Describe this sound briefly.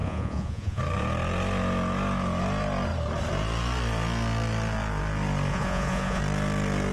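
Unlimited-class mud-racing machine's engine revving hard at high rpm.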